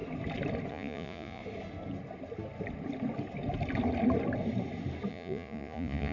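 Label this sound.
scuba bubbles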